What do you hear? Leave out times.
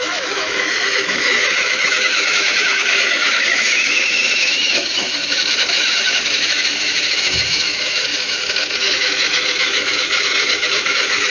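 Electric motor and gearbox of a Tamiya CR-01 radio-controlled crawler truck whining as it drives, the pitch rising and falling with the throttle.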